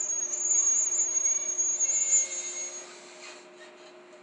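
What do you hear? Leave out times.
JNR 115 series electric multiple unit pulling in and braking to a stop: motor and wheel noise falling in pitch as it slows.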